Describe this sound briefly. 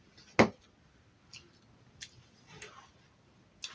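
Eating sounds close to the microphone: scattered sharp clicks and smacks.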